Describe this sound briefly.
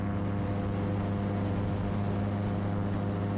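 The engine and propeller of a small open propeller aircraft running steadily in flight, holding an even pitch throughout.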